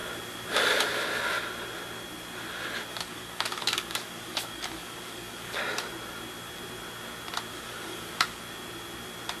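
Scattered light clicks and a couple of brief rustles, over a faint steady high-pitched whine.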